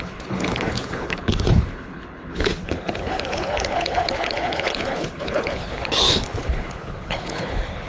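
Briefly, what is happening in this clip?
Baitcasting reel clicking in rapid runs while a hooked catfish is fought on the rod.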